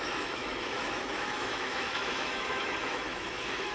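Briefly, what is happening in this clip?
Steady, even background noise with no distinct events: room ambience.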